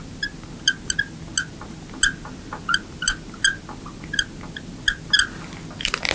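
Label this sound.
marker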